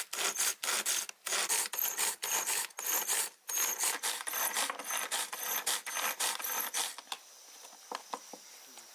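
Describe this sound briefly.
Manual pull-cord food chopper chopping fresh herbs.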